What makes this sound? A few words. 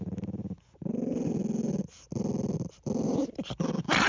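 dog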